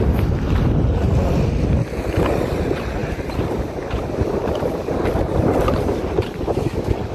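Wind buffeting the microphone: a heavy low rumble that eases about one and a half seconds in, with scattered light clicks and knocks over it.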